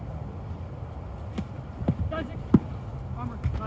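Distant voices of players calling out across a field, with a few sharp knocks in the second half, the loudest about two-thirds of the way through, over a low rumble.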